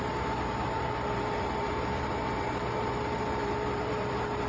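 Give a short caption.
Steady drone of industrial plant machinery running, with a few faint steady whining tones on top.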